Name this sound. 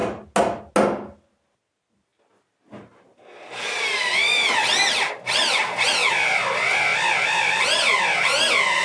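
hammer, drill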